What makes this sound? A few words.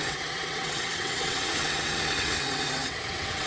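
angle grinder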